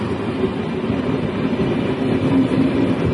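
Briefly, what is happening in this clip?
Combined passenger and InterCity train pulling out of a station and running past.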